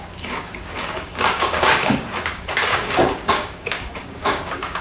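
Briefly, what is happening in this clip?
Close-miked chewing of a Walkers potato crisp.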